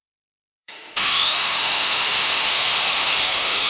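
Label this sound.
angle grinder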